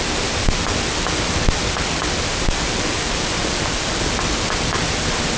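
Loud steady hiss, like recording static, that switches on and off abruptly with a click at each change: on about a second in, off briefly near two seconds, then back on for most of the rest. Under it, faint light ticks of chalk on a chalkboard as words are written.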